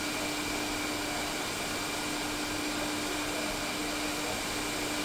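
Steady whirr of an electric fan running, with a constant low hum and a faint high whine.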